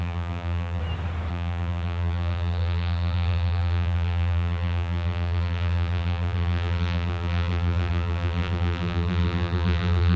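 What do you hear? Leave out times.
Narrow-gauge diesel locomotive and its train approaching.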